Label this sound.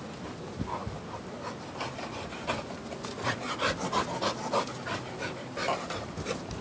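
dog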